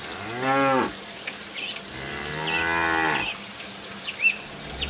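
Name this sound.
cow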